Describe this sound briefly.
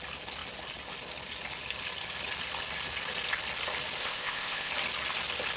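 Floured pork chops frying in an electric deep fryer's oil at 375 °F: a steady hiss of sizzling oil.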